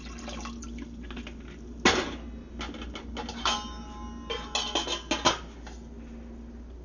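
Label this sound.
pouring water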